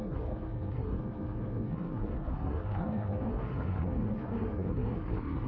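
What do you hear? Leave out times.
Steady outdoor rumble and hiss, heaviest in the low end, with faint distant voices.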